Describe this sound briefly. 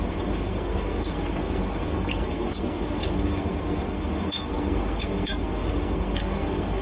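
A spoon and fork clinking against plates during a meal, a few sharp clinks spread through, over a steady low hum.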